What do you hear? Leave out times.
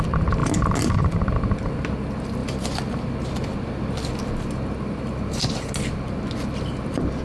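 Kitchen knife cutting and scraping through a splendid alfonsino (kinmedai) on a cutting board while filleting it.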